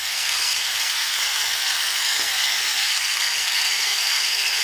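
Electric hand blender with a whisk attachment running steadily, beating butter and sugar together in a stainless steel bowl to cream them. A thin high motor whine that rises slightly sits over the whisk's even whirring.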